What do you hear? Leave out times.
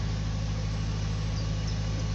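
Narrowboat's diesel engine running steadily while cruising, a low even hum.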